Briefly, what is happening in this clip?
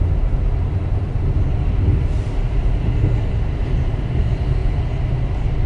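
Interior of a Class 707 Desiro City electric multiple unit running: a steady low rumble of the wheels and running gear, with a few faint steady tones above it.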